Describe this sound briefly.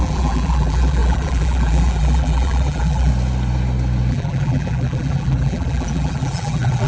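Heavy diesel engine of earthmoving equipment running steadily, a deep even drone with little change in pitch.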